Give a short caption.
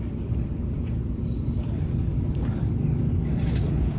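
Steady low rumble of outdoor background noise, with a few faint brief sounds above it.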